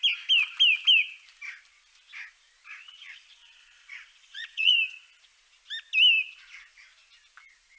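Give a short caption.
Songbirds singing: repeated short phrases of quick chirps and whistled notes, with brief pauses between phrases.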